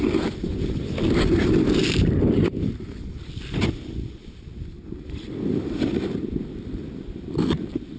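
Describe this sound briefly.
Snowboard sliding through deep powder snow.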